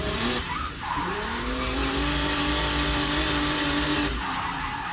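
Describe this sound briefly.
650 hp turbocharged BMW E46 M3 heard from inside its stripped cabin while drifting: the engine revs up and down over and over between throttle stabs, over a steady tyre squeal and skid from the smoking rear tyres, with a few sharp bangs.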